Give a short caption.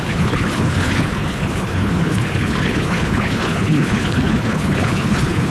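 Wind buffeting the microphone in gusts over choppy river water lapping, with a low rumble underneath.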